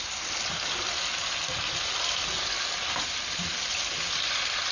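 Fried chicken pieces and chili sambal sizzling steadily in a wok as a little water is added, with a wooden spatula stirring through them and giving a few faint taps.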